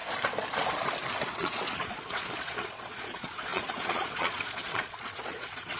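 Water splashing and sloshing in a plastic kiddie pool as a German shepherd paws and stomps in it, with irregular splashes throughout.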